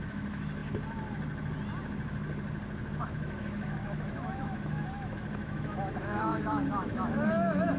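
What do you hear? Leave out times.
Players' voices calling out across a cricket field over a steady mechanical hum.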